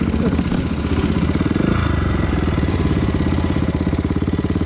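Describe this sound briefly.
Dirt bike engine heard up close from the bike itself.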